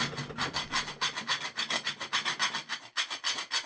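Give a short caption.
Hand file rasping the cutaways on the fire selector of a Tippmann M4 airsoft rifle in quick, even back-and-forth strokes.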